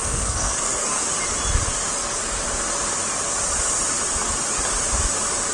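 Steady high-pitched insect chorus with no break, with light wind rumbling on the microphone now and then.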